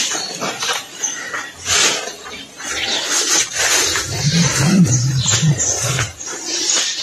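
An animal's low, wavering call lasting about two seconds, around the middle, over faint scattered clicks.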